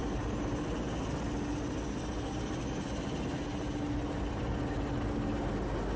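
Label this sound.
diesel locomotive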